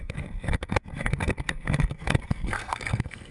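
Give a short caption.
Water splashing and sloshing as a dog wades and runs through shallow water, heard from a camera strapped to the dog. Irregular knocks and rubbing of the jostled camera mount against the wet fur run throughout.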